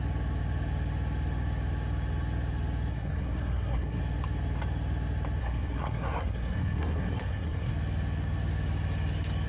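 Semi truck's diesel engine idling steadily, heard from inside the cab as a low, even hum, with a few light clicks and taps of a plastic food tub being handled.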